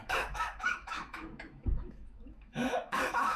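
A man laughing hard and breaking into repeated coughs in short bursts, after a rap beat cuts off just after the start.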